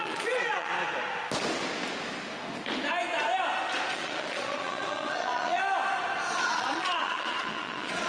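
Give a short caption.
Inline hockey play on a wooden floor: sharp knocks and thuds of sticks, puck and skates hitting the floor and boards at irregular intervals, under voices calling out across the hall.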